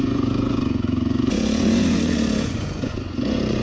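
Honda CRF450 dirt bike's single-cylinder four-stroke engine running. Its note drops with a sharp click about one and a half seconds in, goes rough briefly, then steadies again near the end.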